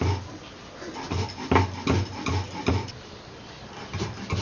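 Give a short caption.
Stone roller (nora) worked back and forth on a shil grinding stone, crushing dry biscuit to powder.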